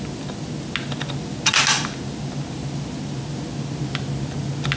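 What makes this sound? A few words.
camera shutter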